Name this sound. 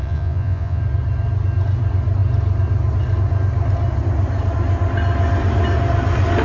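freight train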